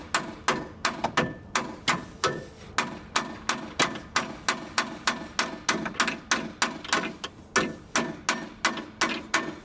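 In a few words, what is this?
hammer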